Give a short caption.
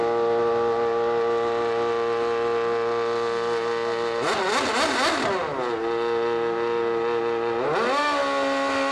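Honda RA108 Formula One car's 2.4-litre V8 idling steadily.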